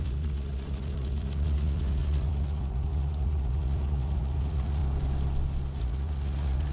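Inside a car driving in heavy rain: a steady low engine and road hum, with rain pattering on the roof and windows.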